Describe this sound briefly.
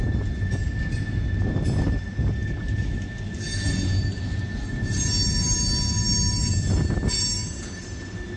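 Herzog hopper cars of a freight train rolling past with a steady rumble of wheels on rail.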